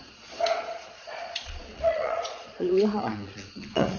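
A dog whining and yelping in several short, high calls, with faint clicks of eating between them.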